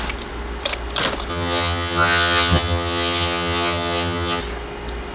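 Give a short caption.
Large cardboard box and sheets being handled: slid, rubbed and set down, with scattered knocks and brief scraping, over a steady low hum.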